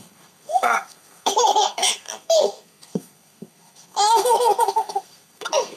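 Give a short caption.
Baby laughing in repeated bursts, each a run of quick chuckles, with short breaks between them.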